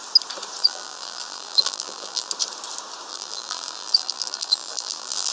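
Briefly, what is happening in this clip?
Small birds pecking at peanuts in a wire-mesh feeder: scattered sharp taps and clicks.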